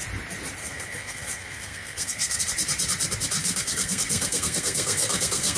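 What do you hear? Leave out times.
Quick back-and-forth rubbing of a small alcohol-dampened pad over a rubber slide sandal strap, scrubbing off old glue residue.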